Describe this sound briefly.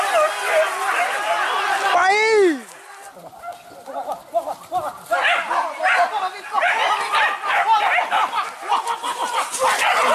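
Hunting dogs barking and yelping, with people calling out over them.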